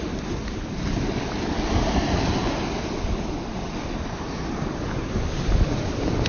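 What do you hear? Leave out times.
Small sea waves washing onto a rocky shore, with wind buffeting the microphone and a few sharp clicks.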